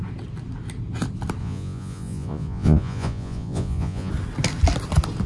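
Soft plastic rustling and clicks as a trading card is slid out of a rigid plastic top loader, with a dull thump about two and a half seconds in and a few crisp crinkles near the end.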